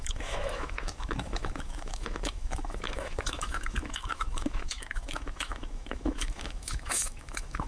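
Close-miked chewing and biting of braised spicy chicken feet, a dense run of short crisp clicks and crunches of skin and cartilage.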